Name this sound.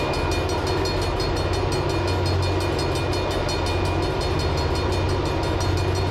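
diesel locomotive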